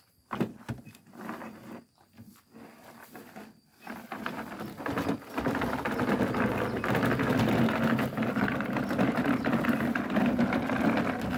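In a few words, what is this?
plastic box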